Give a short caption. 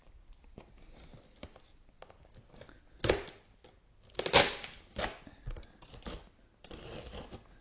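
Packing tape being slit and ripped off a cardboard box with a utility knife, and the cardboard flaps scraping and rustling as they are pulled open. It is a series of irregular sharp ripping and scraping strokes.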